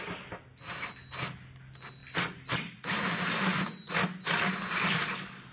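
A drill spinning a hole saw into eighth-inch galvanized steel sheet, the teeth grinding on the metal over a steady high motor whine. It runs in about five short bursts with brief pauses between, and there is a sharp click near the middle.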